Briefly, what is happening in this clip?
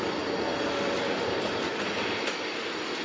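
Double-stack intermodal train's loaded well cars rolling past.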